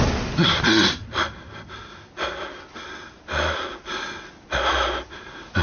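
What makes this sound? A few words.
breathing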